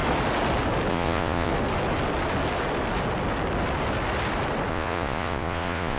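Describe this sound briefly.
Steady, loud rushing of wind buffeting the microphone, mixed with loose volcanic scree crunching and sliding under hikers' feet.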